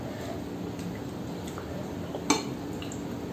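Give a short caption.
Eating by hand from a stainless steel plate: fingers mixing and scooping rice against the metal, with a few sharp clinks on the plate.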